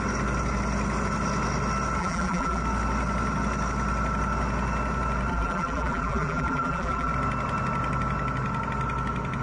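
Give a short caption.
Diesel locomotive D11H-357's engine running steadily with a deep rumble and a steady high whine, fading gradually as the locomotive moves away.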